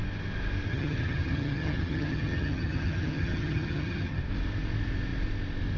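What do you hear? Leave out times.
Motorcycle engine running at a steady cruising speed, with heavy wind noise on the microphone.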